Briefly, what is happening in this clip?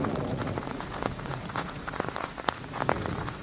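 Steady rain pattering in many close drop clicks.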